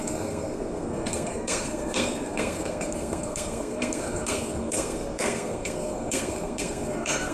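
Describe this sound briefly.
Soft sooji dough being patted and pressed between oiled palms while a litti is shaped: a string of sharp little smacks at an uneven pace, some louder than others, over a faint steady background hum.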